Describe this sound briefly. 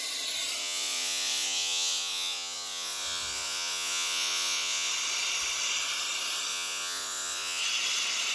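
Hand torch flame hissing steadily as it heats a copper refrigerant line joint for silver soldering.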